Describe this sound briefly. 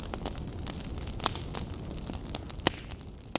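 Large fire burning.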